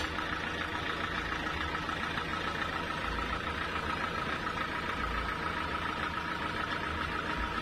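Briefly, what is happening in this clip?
Sawmill engine and saw running steadily without load, not cutting, with a constant high-pitched hum over an even mechanical drone.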